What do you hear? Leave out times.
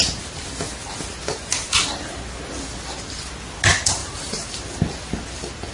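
A few faint, scattered clicks of a spatula tapping and scraping against the rim of a mixing bowl as a thick, creamy mixture is scraped out; otherwise near silence.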